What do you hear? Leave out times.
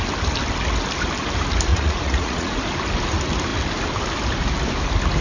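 Steady rushing outdoor noise with an uneven low rumble underneath.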